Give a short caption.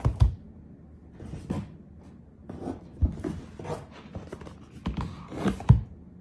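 Cardboard boxes being handled and unpacked: a string of knocks and thuds as boxes are bumped and set down on a table, with short stretches of paper and cardboard rustling in between.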